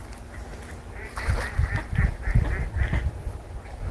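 Waterfowl calling: a run of about six short, faint calls, roughly three a second, starting about a second in and stopping shortly before the end.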